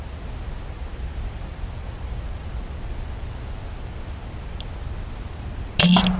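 A single shot from a BRK Brocock Ghost pre-charged air rifle near the end: one sharp crack, followed at once by a fainter knock and a brief low ring that fades.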